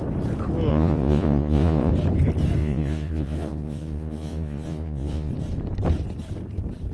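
Wind buffeting the camera microphone on a moving bicycle, a loud, steady low rumble that eases slightly in the second half.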